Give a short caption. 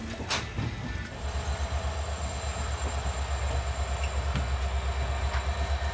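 Running noise of an Indian Railways LHB sleeper coach rolling through a station yard.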